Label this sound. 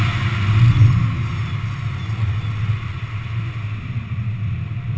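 car engine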